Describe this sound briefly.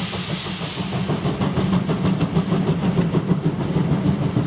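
Steam locomotives starting a heavy train, their steam hissing loudly and venting.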